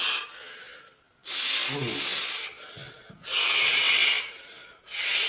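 A man breathing hard through the strain of flexing: four forceful hissing exhalations about every second and a half, one of them starting with a short grunt.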